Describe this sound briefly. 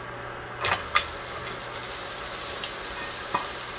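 Food sizzling in a frying pan as it is stirred, with scattered sharp knocks of a utensil against the pan.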